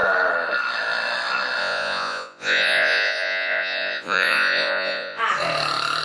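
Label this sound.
burp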